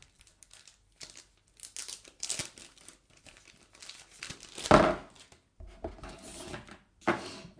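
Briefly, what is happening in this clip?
A thin clear plastic bag crinkling and tearing in irregular bursts as a phone battery is worked out of its wrapping by hand.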